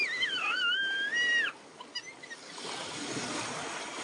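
A high, wavering whistle-like call sliding down in pitch for about the first second and a half, then small sea waves washing in and breaking on a pebble shore.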